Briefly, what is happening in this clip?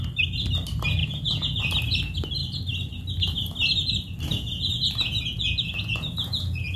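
A flock of baby chicks peeping continuously in a dense, high-pitched chorus of short overlapping cheeps, with scattered light clicks.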